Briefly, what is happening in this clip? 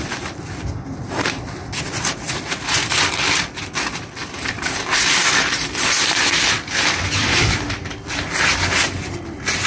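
Nylon fishing-rod bag rustling and rubbing as hands handle it and open it, a string of short scrapes and crinkles.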